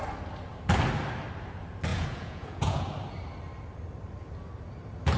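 Basketball bouncing on an indoor court floor: six separate thuds, each followed by hall echo. The loudest hits come about half a second in and as a close pair near the end.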